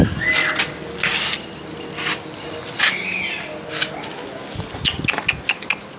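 A bull's hooves knocking and clicking on a concrete yard as it is led on a rope. There is a heavy thump at the start, and a quick run of about five sharp clicks about four and a half seconds in.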